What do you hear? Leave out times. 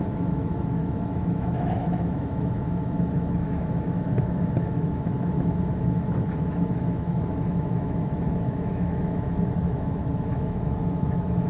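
Steady low drone of a ship's engines and machinery under way, with a faint steady whine above it.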